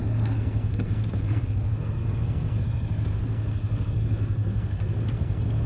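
Polaris Magnum 325 ATV's single-cylinder engine idling steadily, with a few faint clicks and rustles over it.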